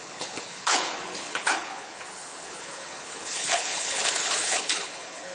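Vertical case packing machine running: a steady mechanical hum with a constant tone, broken by sharp clacks about half a second in and again about one and a half seconds in, then a stretch of hissing, clattering machine action around three and a half to four and a half seconds in.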